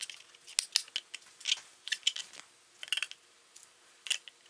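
Fillet knife slicing through fat and silver skin on a raw sandhill crane breast on a plastic cutting board: a run of short, irregular cutting strokes.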